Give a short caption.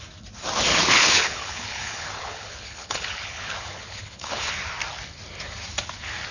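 Red dirt crunching and crumbling in a run of crackly, gritty noises.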